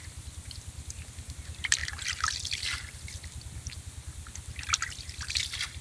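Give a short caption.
Wet splashing and dripping in three short bursts from hands working in wet mud and shallow water, over a steady low rumble.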